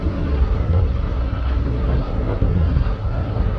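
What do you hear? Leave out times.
Motorcycle engine running while riding, under heavy wind buffeting on the microphone, with a thin steady whine through most of it.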